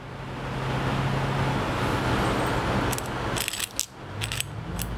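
A steady machine hum with a rush of noise behind it. Three to four and a half seconds in, a run of light metallic clicks comes in, from small screws and hardware being handled on the table.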